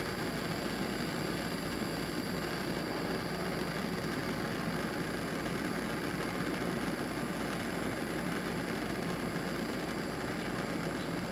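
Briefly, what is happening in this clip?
Small hand-held propane torch burning with a steady, even hiss, its flame held on a copper cable lug to heat it for soldering.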